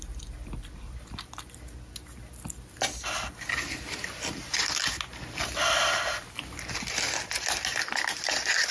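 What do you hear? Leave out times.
A cat chewing and crunching small dry cat treats (Churu Bits), with bursts of crackly crunching.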